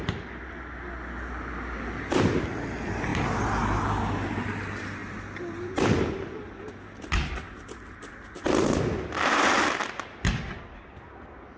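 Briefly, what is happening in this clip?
Fireworks display.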